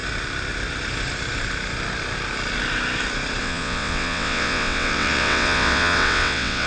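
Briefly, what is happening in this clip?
Trail motorcycle engine running under way, with wind rushing over a helmet-mounted camera; the engine's pitch rises and falls gently with the throttle.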